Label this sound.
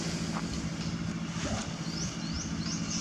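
motor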